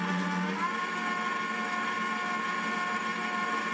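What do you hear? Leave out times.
Moulinex QA810D Master Chef Grande stand mixer's 1500 W motor running steadily while it works a dough, with a steady whine.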